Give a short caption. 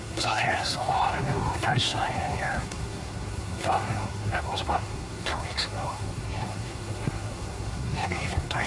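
Whispered speech in short, hushed stretches, with a few sharp clicks in between.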